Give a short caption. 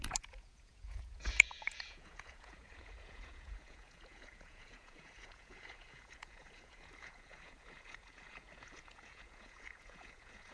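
Water splashing and lapping around a waterproof action camera held at the lake surface.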